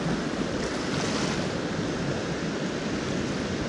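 Steady rush of a fast-flowing river, with wind rumbling on the microphone.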